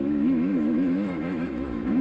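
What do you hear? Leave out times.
Kawasaki KX250XC dirt bike engine revving hard and dropping back again and again, its pitch rising and falling with each burst of throttle and each gear change as it is ridden around a motocross track.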